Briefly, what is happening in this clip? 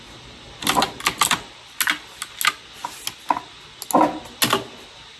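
Typing on a computer keyboard.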